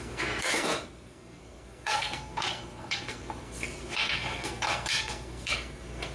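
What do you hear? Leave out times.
Metal parts and tools of a Lexus LS 460 8-speed automatic transmission clinking and clanking irregularly as the transmission is taken apart by hand.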